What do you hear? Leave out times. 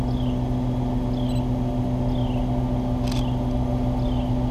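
EMD GP15-1 diesel locomotive running at a distance, a steady engine hum.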